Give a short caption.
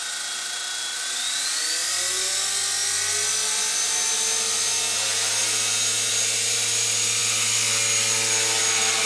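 Align T-Rex 250 electric RC helicopter spooling up.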